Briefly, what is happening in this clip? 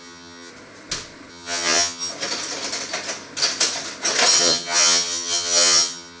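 Kitchen clatter of things being handled.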